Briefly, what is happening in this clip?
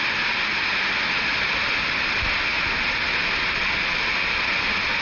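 Underground cave stream rushing down a rocky cascade.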